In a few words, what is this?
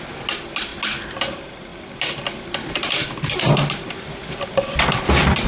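clicks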